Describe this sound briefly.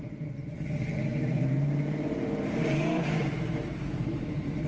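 A 1970 Plymouth Hemi 'Cuda's 426 Hemi V8 running and being blipped again and again.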